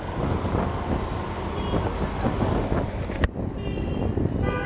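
Hero Hunk single-cylinder motorcycle riding in city traffic: a steady engine and road rumble. There is a sharp knock about three and a half seconds in, and a vehicle horn honks twice near the end.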